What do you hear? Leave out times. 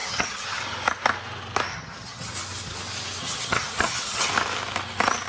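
Fireworks going off in a continuous run: shots bursting into a dense crackle of popping, glittering stars.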